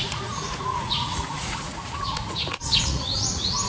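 Wild birds chirping and calling in a mangrove forest: many short, high chirps, with a quick run of three or four rising notes near the end. The sound breaks off briefly about three seconds in.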